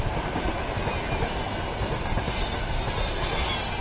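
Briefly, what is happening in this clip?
Passenger coaches of an express train passing close at speed, their wheels rumbling and clattering on the rails with a high hiss and squeal.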